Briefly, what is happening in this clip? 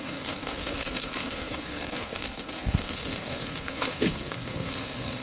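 Crunching and crackling of crisp fried dried fish being eaten and picked apart by hand.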